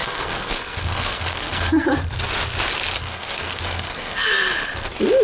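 Tissue paper rustling and crinkling as it is pulled open from around a hat.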